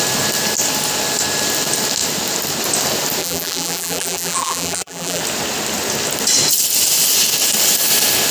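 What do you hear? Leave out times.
Batter-coated ash gourd slices deep-frying in hot oil.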